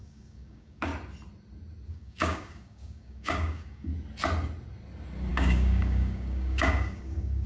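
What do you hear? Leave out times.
Kitchen knife slicing raw sweet potato into sticks on a thick round wooden chopping board.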